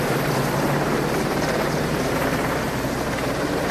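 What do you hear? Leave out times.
Large helicopter flying low overhead, its rotor and engines running steadily and loudly.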